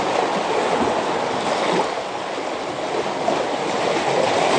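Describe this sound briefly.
Sea water washing against the concrete tetrapods of a harbour breakwater.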